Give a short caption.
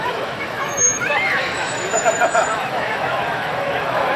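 Old farm tractors running as they drive slowly past, with people chatting close by.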